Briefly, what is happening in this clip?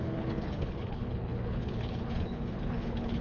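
Volvo B7TL double-decker bus on the move, heard from inside the passenger saloon: engine and cooling-fan drone with the whining "screechy hoover" note.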